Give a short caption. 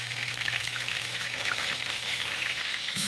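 Food frying in hot oil in a pan.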